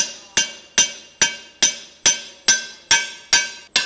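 A hammer striking the wall of a carbon steel skillet against a cast-iron swage block, in a steady rhythm of about ten ringing metallic blows, a little over two a second. The blows are planishing out the wrinkles the press left in the pan's wall.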